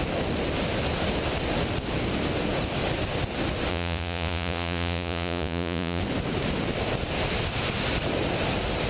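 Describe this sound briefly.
Airflow rushing over the microphone of a camera mounted on a hang glider in flight: steady, loud wind noise.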